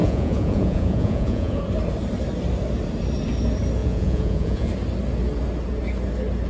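CTA rapid-transit train pulling along the platform and slowing to a stop: a steady low rumble of wheels and motors that eases off gradually.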